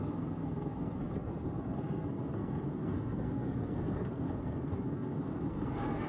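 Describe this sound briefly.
Motorized railcart's small engine running steadily under load, with a few scattered knocks.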